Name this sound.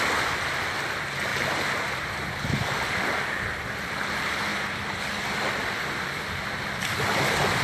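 ocean waves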